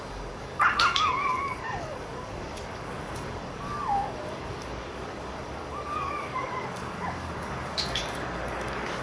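Sharp double clicks of a dog-training clicker, about half a second in and again near the end, with high wavering animal calls in between; the loudest is a wavering call that falls in pitch just after the first click.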